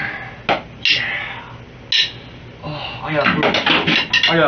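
Drumsticks clicked together in a count-off: four sharp wooden clicks at uneven spacing over the first two seconds, then a man's voice from about three seconds in.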